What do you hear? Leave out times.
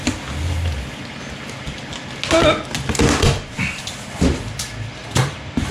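Large cardboard shipping box being opened by hand: the top flaps pulled up and folded back, with a series of cardboard thumps and scrapes.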